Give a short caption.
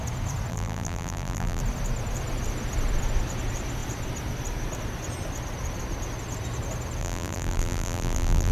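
Night insects chirping in fast, even, high-pitched pulse trains, over a steady low rumble of wind.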